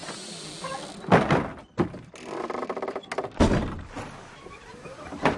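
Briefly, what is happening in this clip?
About four heavy thunks, with clattering and a hissing noise between them.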